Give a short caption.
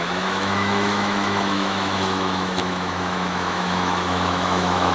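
EGO 56V Select Cut cordless lawn mower: after a click, the electric motor and multi-blade deck spin up.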